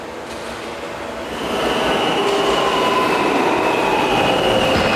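New York City subway train, an F local, running through the station: its rumble gets louder about two seconds in, with steady high whining tones from the motors and wheels.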